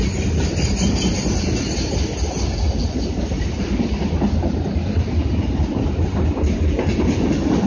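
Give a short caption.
Freight train cars rolling past close by, tank cars and lumber-laden centerbeam flatcars, with a steady rumble and a rapid clickety-clack of wheels over the rail joints.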